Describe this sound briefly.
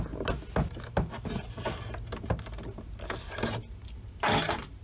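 A small flathead screwdriver prying and scraping at a metal E-clip on the front print head guide bar of a Star SP700 printer: scattered light metallic clicks and short scrapes, over a low steady hum.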